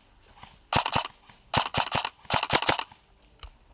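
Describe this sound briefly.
AR-15-style airsoft electric gun (AEG) firing four bursts of rapid shots: a longer burst of about eight shots.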